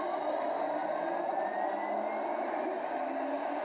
Sound effects > Vehicles
tram accelerating3
Sound of a a tram accelerating from tram stop in Hervanta in December. Captured with the built-in microphone of the OnePlus Nord 4.
field-recording, track, traffic